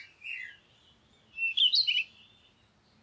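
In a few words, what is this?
songbird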